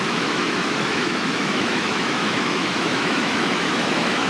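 Steady, even rushing of a river flowing through a rocky gorge.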